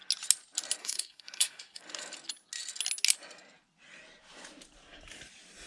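Quickdraw carabiners clinking against a steel bolt hanger and each other as a quickdraw is clipped to the bolt, in clusters of sharp metallic clicks during the first half.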